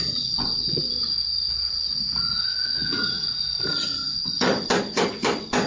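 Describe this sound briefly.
A steady high-pitched insect trill runs in the background.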